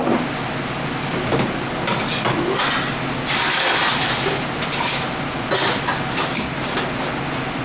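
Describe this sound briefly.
Boston cocktail shaker, a metal tin capped with a mixing glass, shaken hard with ice.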